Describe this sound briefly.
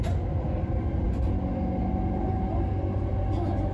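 Interior running noise of a JR East E233 series 0 electric train car in motion: a steady rumble of wheels on rail with faint steady tones and a few light clicks.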